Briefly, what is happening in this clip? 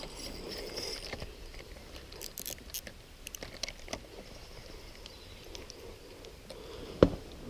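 Spinning reel being cranked on a bent rod while a hooked fish is played.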